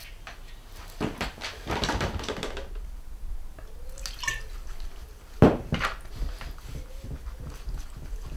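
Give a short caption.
Paintbrush stirring and scraping wet paint in a plastic palette tray, with scattered clicks and knocks of handling.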